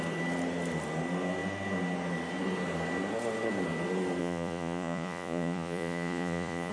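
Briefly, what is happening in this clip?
Sanitaire SC899 commercial upright vacuum running steadily with a constant high whine.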